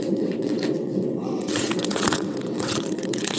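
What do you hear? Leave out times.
Irregular crackling and crinkling clicks, close and scattered throughout, over a steady low hum.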